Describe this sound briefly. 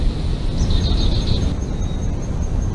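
Insects calling outdoors.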